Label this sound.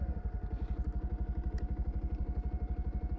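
motorcycle engine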